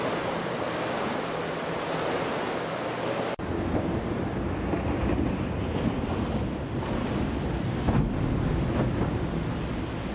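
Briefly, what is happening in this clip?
Waves breaking and rushing through a rough inlet, with wind buffeting the microphone and the low, steady drone of boat outboard engines underneath.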